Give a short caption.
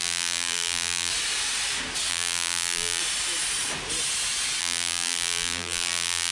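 Steady rushing noise of a passenger train in motion, heard from an open coach window: air rushing past and wheels rolling on the track.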